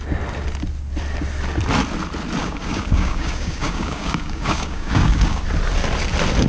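Someone crawling across attic joists: scraping and rustling of loose insulation and foil duct wrap, with a few sharp knocks of knees or hands on the wood about three, four and five seconds in.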